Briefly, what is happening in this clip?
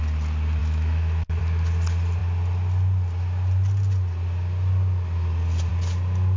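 A loud, steady low rumble, with faint crinkling and rustling of aluminium foil as raw chicken pieces are handled and laid on a gas grill's grate.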